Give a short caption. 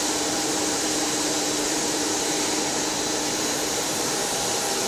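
Steady running noise of a co-extrusion plastic sheet line: electric motors, gearboxes and fans whirring with an even hiss, several held hum tones and a thin high whine.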